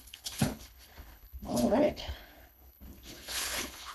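A book being handled on a laminate countertop: a sharp knock about half a second in, then a papery sliding rustle near the end as the hardback is set down. A brief murmur from a voice comes in the middle.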